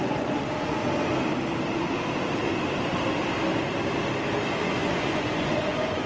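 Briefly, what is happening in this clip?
Helsinki Metro electric train pulling out of the station.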